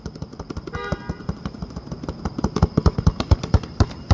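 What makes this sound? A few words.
basketball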